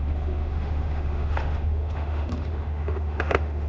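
Plastic case of a portable radio being handled and turned over, giving scattered clicks and knocks, with a cluster of sharper clicks about three and a half seconds in. A steady low hum runs underneath.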